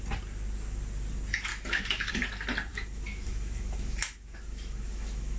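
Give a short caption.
Handling noises of food packaging: paper wrapping rustling.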